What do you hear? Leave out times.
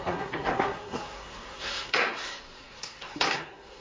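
Metal parts of a bandsaw's length stop clanking and rattling as it is loosened and pulled off the machine.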